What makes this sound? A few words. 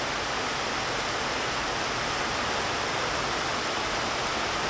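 rain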